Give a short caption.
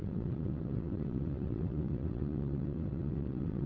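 Steady cabin noise of an Airbus A320-200 climbing out after takeoff: its engines and the rushing airflow heard from inside the cabin over the wing, a deep even rumble that does not change.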